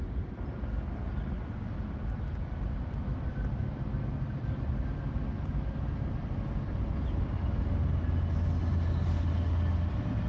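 Diesel locomotives PHC002 and PHC001 hauling a train as it approaches at low speed. Their engines make a steady low rumble that grows louder as they draw near, with the engine note strongest about seven and a half seconds in.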